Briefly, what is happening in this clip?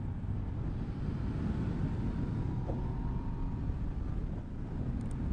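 Heavy wind rushing over the microphone of a motorcycle at riding speed.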